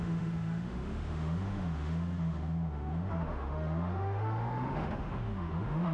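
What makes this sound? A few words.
car engine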